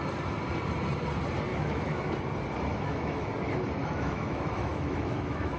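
Steady, loud rumbling noise with no speech.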